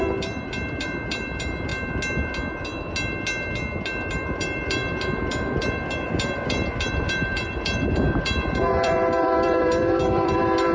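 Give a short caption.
Lead locomotive's air horn (Union Pacific GE AC44CW 6320) sounding the grade-crossing signal, long, long, short, long, over the steady ringing of a railroad crossing bell. The last long blast runs on as the locomotives reach the crossing, with a low rumble of engines and wheels underneath.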